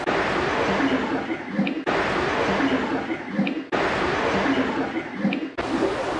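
A short boosted clip of hiss with a brief, faint voice-like murmur near its end, played three times in a row. It is put forward as a disembodied voice saying "I am".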